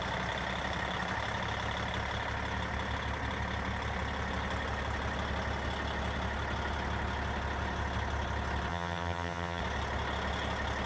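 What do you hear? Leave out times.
Caterpillar C-15 inline-six diesel of a 2006 Peterbilt 379 idling steadily.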